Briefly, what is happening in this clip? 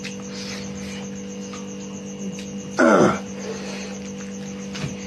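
A steady electrical hum runs through, with faint clicks and ticks of fingers scooping rice on a steel plate and of chewing.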